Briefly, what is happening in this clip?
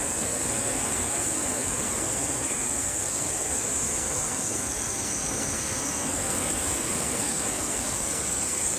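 A chorus of insects singing: a steady high-pitched buzz that shifts slightly in pitch and level now and then.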